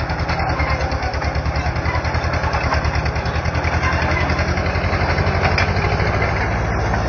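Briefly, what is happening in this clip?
Small vintage crawler dozer's engine running steadily, with a rapid, even exhaust beat, as the machine is driven.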